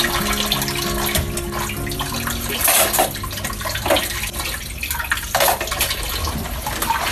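Plates being set into a wire dish rack: sharp clatters of plate against plate and rack wire, the loudest about two and a half seconds in and two lighter ones after it. A steady hiss runs under the first half.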